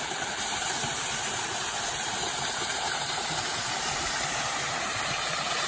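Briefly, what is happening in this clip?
Small waterfall splashing into a pond.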